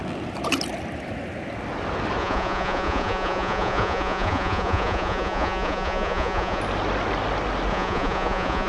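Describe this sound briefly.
Running river water.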